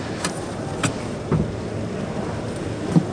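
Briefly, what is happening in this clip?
Steady low hum inside a coach's passenger cabin, with a few light clicks and knocks.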